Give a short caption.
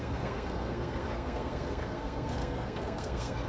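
Soft chewing and small mouth clicks from eating a toasted steak-and-cheese sandwich, with scattered faint crackles of the grilled bread being pulled apart, over a steady low hiss.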